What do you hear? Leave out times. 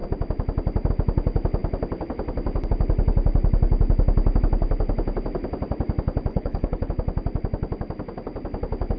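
Small two-bladed helicopter hovering.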